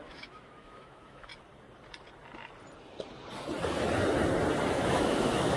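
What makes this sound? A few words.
waves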